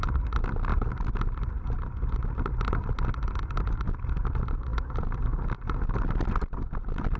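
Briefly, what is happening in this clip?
Wind buffeting an action camera's microphone while a mountain bike rolls fast over a dirt forest trail. Tyre noise and the rattle of the bike and camera mount run underneath, with frequent sharp knocks from bumps and roots.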